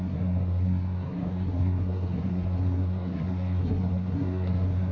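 Diesel engine of a KiHa 85 series railcar on the Nanki limited express running with a steady low hum under a general rumble.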